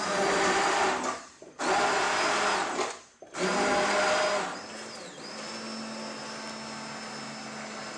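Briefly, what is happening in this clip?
Hand-held stick blender puréeing chunks of cooked butternut squash in stock in a saucepan.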